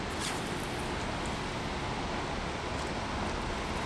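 Steady rushing noise of water pouring from a dam's spillway and running past the bank, with a brief hiss about half a second in.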